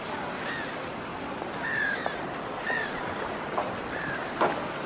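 Birds giving short arched calls, about one a second, over a steady wash like water at a harbour, with a sharp knock about four and a half seconds in.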